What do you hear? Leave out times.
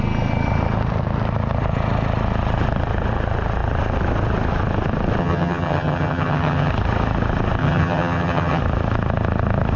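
Helicopter engine and rotor noise heard from inside the cabin in flight.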